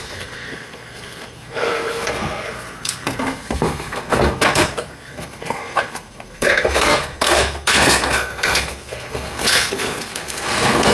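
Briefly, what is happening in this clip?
Xbox 360 plastic casing and metal chassis being pried apart with a flathead screwdriver and handled: irregular clicks, snaps and knocks of plastic and sheet metal.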